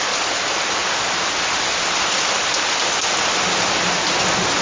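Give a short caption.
Steady rain falling.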